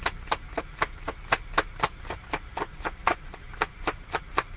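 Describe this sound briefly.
A tarot deck being shuffled by hand.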